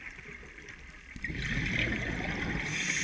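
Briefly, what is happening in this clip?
Scuba diver breathing through a regulator underwater.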